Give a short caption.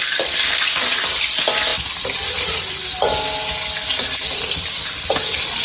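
Salted Indian mackerel (ikan masin kembung) frying in hot oil: a steady sizzle with a few sharp crackles of spattering oil.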